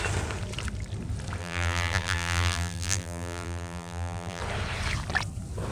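Wet red dirt squishing and sloshing as it is worked, with small crackles and a couple of sharper cracks.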